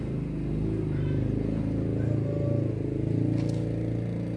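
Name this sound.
engine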